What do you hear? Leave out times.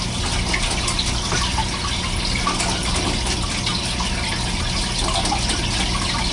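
Aquarium water bubbling and trickling steadily from the aeration and filter, with a low steady hum underneath.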